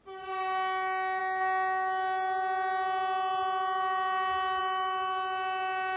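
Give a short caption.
Newly installed MKT 75/370 compressed-air typhoon of Sweden's outdoor warning system ("Hesa Fredrik") sounding its test signal.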